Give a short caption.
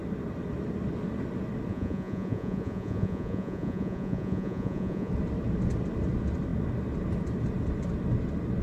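Steady low rumble of a car's engine and tyres heard from inside the cabin while driving slowly.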